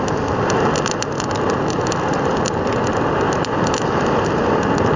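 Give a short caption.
Air blown through a metal blow poker into the campfire's coals: a steady rushing hiss.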